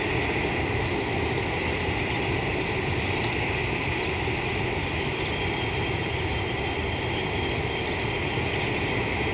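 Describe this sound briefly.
Steady outdoor bush ambience: a continuous high drone over a low rumble, with no distinct animal calls.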